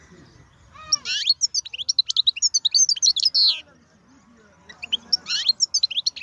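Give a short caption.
Wild-caught European goldfinch singing.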